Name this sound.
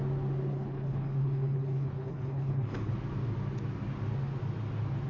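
ventilation fan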